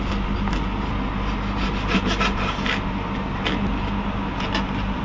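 Chef's knife slicing through raw fish fillets on a plastic cutting board, with light scrapes and taps of the blade against the board, clustered around the middle. A steady low hum runs underneath.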